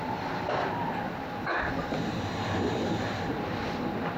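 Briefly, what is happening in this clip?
Kintetsu Ise-Shima Liner limited express train running slowly, heard from inside the front of the train: a steady low rumble with a few sharp clicks.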